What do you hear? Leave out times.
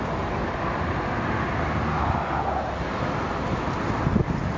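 Wind rushing over the microphone together with the jet engines of Airbus A320-family airliners landing in a crosswind.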